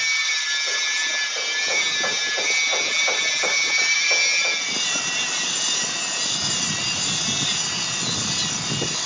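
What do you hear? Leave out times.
Workshop tool noise: continuous rough scraping and rasping, like sawing or sanding, changing abruptly a few times.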